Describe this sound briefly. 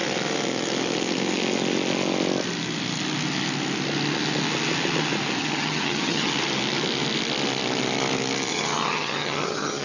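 Racing motorcycle engines revving hard as bikes accelerate past, the pitch climbing and falling as they speed up and shift.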